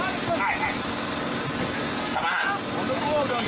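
Scattered voices of people talking, over a steady low mechanical hum like a running engine.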